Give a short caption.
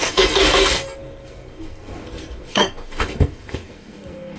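A spoon tapping and scraping against a bowl and a steel cooking pot as ground seasoning is spooned in. First comes a run of quick light taps.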